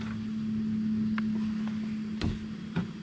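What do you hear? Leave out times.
Camp cookware and utensils being handled during meal preparation: scattered clinks, knocks and rattles at irregular intervals, over a low background hum.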